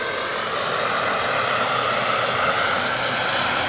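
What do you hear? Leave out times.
Turbine-powered Vario SA-315B Lama scale model helicopter in flight: the high whine of its model gas turbine over the rotor noise, steady throughout.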